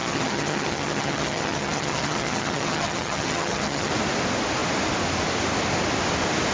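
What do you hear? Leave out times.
The Aare river rushing through a narrow rock gorge.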